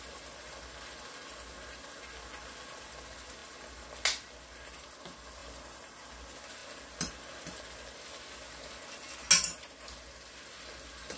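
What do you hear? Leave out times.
Chicken breasts sizzling steadily in hot oil in an enamel pot.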